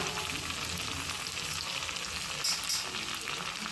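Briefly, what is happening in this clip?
Suji halwa sizzling as it fries in oil in a pan, stirred, with a few scrapes against the pan.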